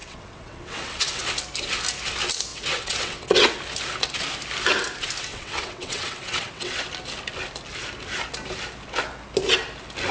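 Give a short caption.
A metal spoon stirring a panful of small dried anchovies through sauce in a non-stick wok.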